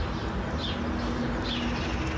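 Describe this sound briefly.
Budgerigars and zebra finches calling.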